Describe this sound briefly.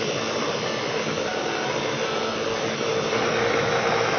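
Handheld immersion blender running steadily in a pot of thick cooked haleem, a constant motor whine with a steady hum, puréeing the lentils and grain smooth.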